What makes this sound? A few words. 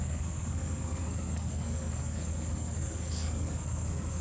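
insects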